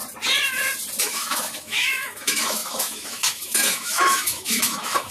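A cat meowing three times, with sharp clicks and scrapes of a spatula knocking against a wok between the calls; the clicks are the loudest sounds.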